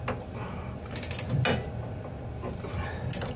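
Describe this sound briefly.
Hand socket ratchet clicking in quick runs as the rear strut-to-knuckle bolts are tightened, with a few single sharp metallic knocks between the runs.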